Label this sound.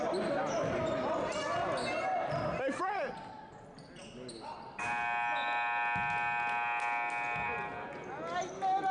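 buzzer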